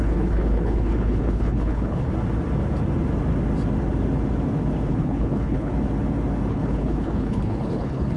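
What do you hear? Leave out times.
A parked car idling: a steady low engine hum and rumble with a few faint clicks.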